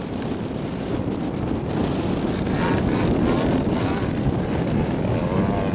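Radio-controlled aerobatic model airplane flying overhead. Its engine and propeller note bends up and down in pitch around two and a half seconds in and again near the end as it throttles through manoeuvres, over a low rush of wind on the microphone.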